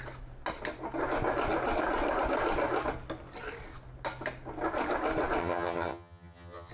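Spoon stirring thick, very hot squid-ink risotto in a skillet: three spells of rapid rubbing and squelching, a second or two each, with a low steady hum beneath.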